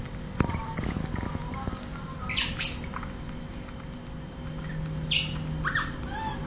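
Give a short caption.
Baby macaque giving short, high-pitched squeaks and chirps as it sucks at a milk bottle.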